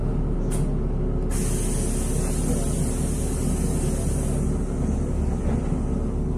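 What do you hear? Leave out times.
Inside a NefAZ 5299 city bus under way: steady engine and road noise with a low hum.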